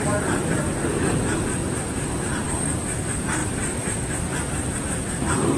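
A paintbrush stroking faintly over mixed media board, against quiet room tone.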